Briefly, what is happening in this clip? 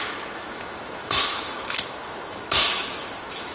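Hatchet chopping into wood with overhead swings.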